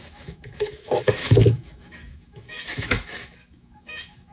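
Close-up eating and food-handling sounds from a seafood boil: two bursts of crackling, clattering noise, the louder, with a thud, about one and a half seconds in and a shorter one about three seconds in.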